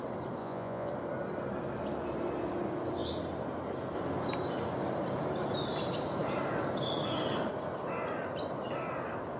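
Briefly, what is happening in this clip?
Small birds chirping and twittering in short, high calls scattered throughout, over a steady rushing background noise.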